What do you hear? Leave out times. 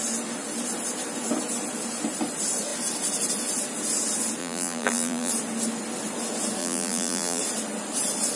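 Soft, steady hiss with light rubbing as fingers spread margarine around a non-stick frying pan on a gas burner at low heat, broken by a few faint ticks.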